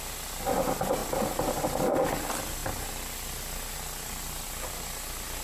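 Ballpoint pen scratching on paper in short writing strokes, a quick run of faint ticks during the first half, the loudest just after one and a half seconds in, then near silence.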